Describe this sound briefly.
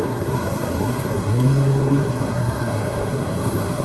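Steady road and engine noise of a car on a freeway, heard from inside the cabin through a dashcam's microphone.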